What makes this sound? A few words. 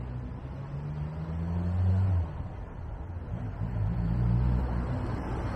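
car engine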